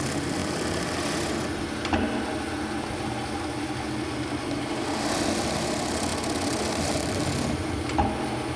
Sound effects > Other mechanisms, engines, machines
Bench drill,wood drilling
Effects recorded from the field.
accurate, bench, carpentry, construction, crafting, drill, drilling, holes, industrial, manufacturing, power, precision, press, stationary, tools, vertical, wood, woodworking, workshop